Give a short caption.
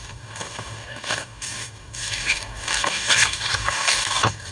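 Sheets of paper rustling and crinkling as loose collage papers are handled, moved and laid down, with small taps and scrapes on the table.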